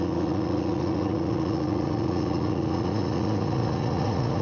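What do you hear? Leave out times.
V8-swapped Massey Ferguson tractor's engine running through twin upright exhaust stacks, heard from the driver's seat, its pitch climbing slowly and steadily as the tractor gains speed.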